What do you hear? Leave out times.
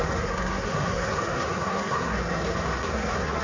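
Engine-driven FFC 15 disk mill running steadily while mung beans are fed in and ground into flour: a small engine's steady drone with the mill's whirr.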